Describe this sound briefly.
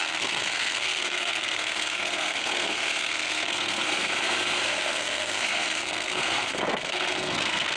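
AHWI SF1100 excavator-mounted stump grinder running steadily as its rotor chews through a stump and soil, over the drone of the engine and hydraulic drive, whose pitch shifts slightly as it loads.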